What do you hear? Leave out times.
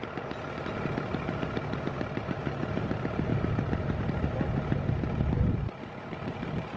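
Vintage tractor engines running at idle, a steady fast chugging beat.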